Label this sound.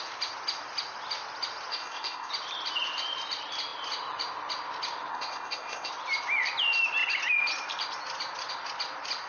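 woodpecker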